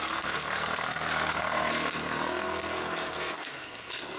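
Small motor scooter engine revving: its pitch rises and then falls back, and it fades out about three seconds in. A few sharp clicks come over it as the pogo stick bounces.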